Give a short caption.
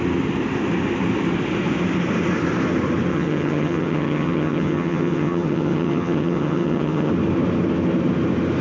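Engine-driven seed cleaning and grading machine running steadily: a constant mechanical drone with a few steady low tones, along with the rattle of its shaking sieve and seed pouring through it.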